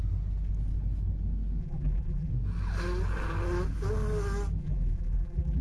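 Intercity passenger coach running on the rails: a loud, steady low rumble of wheels and track. Two spells of louder, higher-pitched noise with a few steady tones come in, one in the middle and one near the end.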